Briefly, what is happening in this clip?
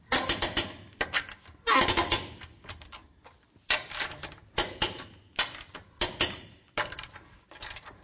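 Lug nuts being threaded and tightened onto a truck's wheel studs with a socket tool.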